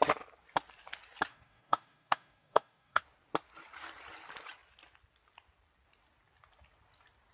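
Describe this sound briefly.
A steady high-pitched insect chorus.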